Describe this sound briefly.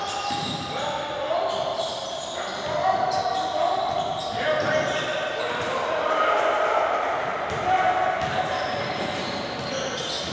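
Basketball game sounds in a large, echoing gym: a ball bouncing on the hardwood floor amid indistinct voices of players and spectators calling out.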